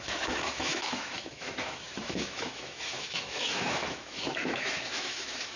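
Cardboard box being opened and its packing handled: irregular rustling, crackling and scraping of cardboard flaps, foam and plastic wrap.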